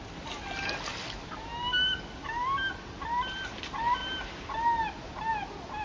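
A waterbird calling offscreen: a run of about a dozen short notes, about two a second, each rising and then falling in pitch. The calls start about two seconds in and stop shortly before the end.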